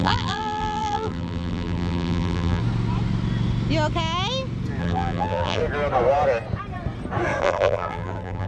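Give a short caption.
A steady low motor hum.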